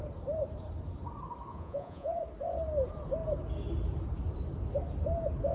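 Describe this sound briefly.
Caged turtledove cooing.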